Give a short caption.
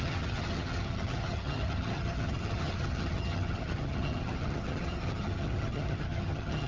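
EMD GP38-2 locomotive's two-stroke V16 diesel running with a steady low rumble as it leads a freight train slowly past.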